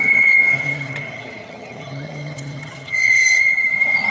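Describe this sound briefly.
Mitsubishi Lancer Evolution rally car's turbocharged four-cylinder engine revving hard, rising and dropping in pitch through repeated gear changes.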